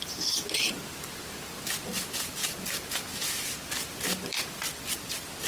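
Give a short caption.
Pressed eyeshadow powder being scraped and crumbled out of its compact pan with a small metal pick.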